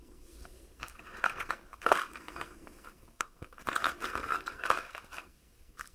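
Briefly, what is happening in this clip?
Small cardboard product box being handled and packed.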